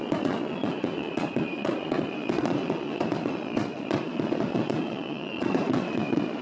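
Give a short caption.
Aerial firework shells bursting in a dense, continuous finale barrage: rapid overlapping cracks and bangs over a steady rumble.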